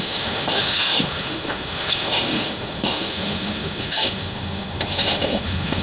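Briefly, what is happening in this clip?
A metal spatula scraping and stirring coconut powder in a large iron kadhai, in sharp strokes.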